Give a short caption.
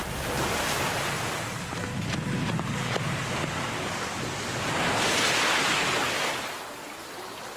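Water rushing and splashing along a sailboat's hull as it moves under spinnaker with no engine running, with wind buffeting the microphone.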